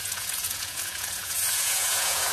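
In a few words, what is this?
frying pan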